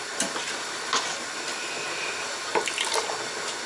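A ladle scooping heated tomato marinade from a steel pot and pouring it: faint liquid sounds with a few light clicks.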